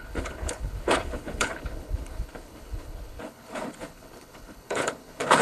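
Irregular clicks, clatter and rattles of wires and small parts being handled and pulled at the neck of a CRT TV as it is stripped for scrap. The loudest knocks come near the end. A low rumble runs under the first half and then stops.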